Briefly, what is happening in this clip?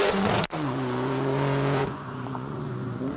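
VW MK7 GTI's turbocharged four-cylinder with a Corsa cat-back exhaust, accelerating hard. The engine note climbs in several rising runs.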